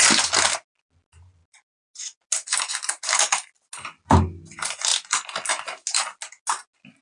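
Trading-card pack wrapper crinkling and tearing as cards are handled, in short irregular rustles, with a soft thump about four seconds in.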